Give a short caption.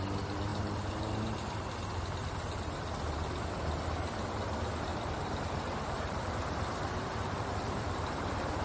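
City traffic idling at a red light: a steady low engine rumble.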